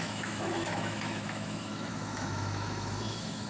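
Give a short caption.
JCB backhoe loader's diesel engine running steadily while the backhoe bucket digs, with occasional knocks and scrapes of the bucket in dirt and rubble.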